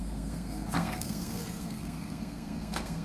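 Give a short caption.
Diesel engine of a JCB 3DX backhoe loader running steadily while the backhoe digs, with a few short knocks.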